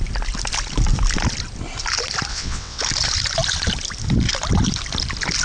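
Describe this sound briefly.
Shallow river water splashing and sloshing as an American shad is landed at the water's edge, with irregular clicks and crunches of river gravel and stones underfoot.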